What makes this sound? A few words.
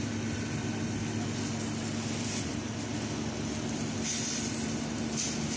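diesel engine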